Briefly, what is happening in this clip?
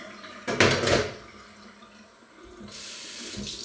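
Kitchen tap running into a stainless steel sink while dishes are washed with a sponge under the stream.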